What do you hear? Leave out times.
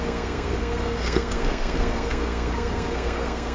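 A person biting and chewing a chunk of hard frost scraped from a deep freezer.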